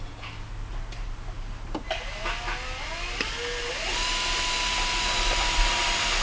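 A motor spinning up: a whine rises in steps for about two seconds, then holds at one steady pitch with a rushing hiss, over a low steady hum.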